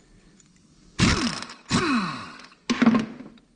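A handheld power wrench run in three short bursts, spinning out the bolts that hold the engine's front cover over the oil pump and pressure relief valve. Its pitch falls as it winds down after each burst.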